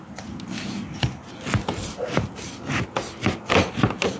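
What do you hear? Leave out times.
Knife cutting raw layered pakhlava pastry in a round baking pan.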